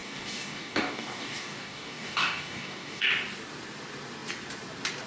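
Snooker break-off shot: three sharp clacks of cue and balls over about two seconds, the third the loudest, followed by a few fainter clicks as the reds spread.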